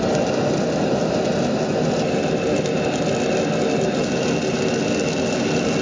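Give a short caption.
Steady roar of a restaurant gas wok burner at high flame, with a faint hum underneath.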